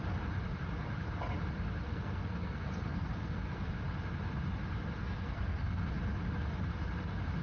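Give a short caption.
Hankyu 9300 series electric train with a Toyo IGBT inverter, heard from inside the car while running at a steady speed. A steady low rumble of wheels on rail is broken by a few faint clicks from the track.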